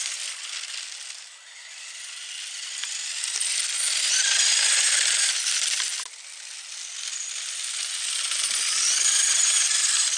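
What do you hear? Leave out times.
Traxxas Slash rear-wheel-drive RC truck's brushless electric motor whining at high revs in several long throttle surges, the pitch rising and falling with each one.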